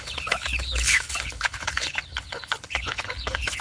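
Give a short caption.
A flock of young chickens clucking and peeping while they peck grain from a metal pan, the calls growing denser as more birds crowd in. Many small taps run through it.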